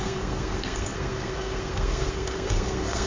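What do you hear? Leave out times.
Scattered light clicks from a computer mouse and keyboard, with a few soft rustles, over a steady low hum of room and microphone noise.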